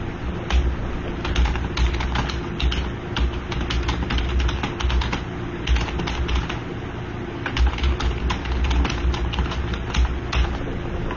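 Typing on a computer keyboard: irregular runs of quick key clicks, fairly faint.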